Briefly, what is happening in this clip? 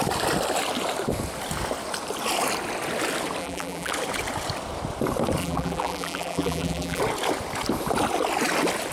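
Tandem sea kayak being paddled through open sea: double-bladed paddles repeatedly dipping and pulling through the water in irregular swishing splashes, over a steady wash of water.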